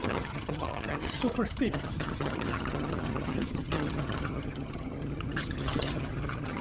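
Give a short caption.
Mountain bike riding a dry dirt singletrack: a steady wash of tyre and trail noise with many rattles and knocks from the bike, and wind on the microphone. The rider's breathing and a groaned "God" come through late on.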